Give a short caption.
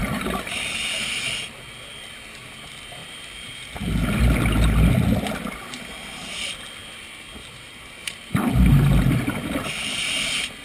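Scuba diver's breathing through a regulator, heard underwater through the camera housing.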